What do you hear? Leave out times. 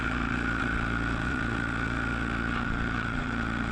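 Allis-Chalmers HB-112 garden tractor's engine running steadily while it drives a 48-inch Sweepster rotary broom sweeping snow, with a steady high whine over the engine note.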